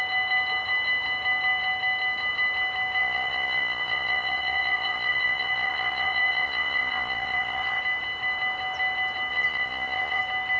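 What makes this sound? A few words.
crossing bell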